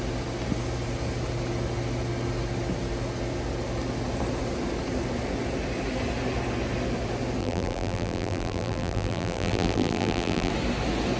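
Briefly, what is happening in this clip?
Loud, steady gym noise while a seated weight machine is in use.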